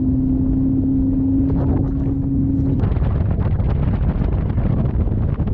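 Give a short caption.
Boat's outboard motor running under way, with wind on the microphone.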